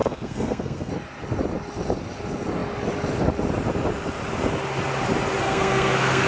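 Tractor with a front snowplough blade driving past below, its engine drone swelling through the second half and loudest just before the end, with a rushing hiss over it. Gusts of wind buffet the microphone until the engine takes over.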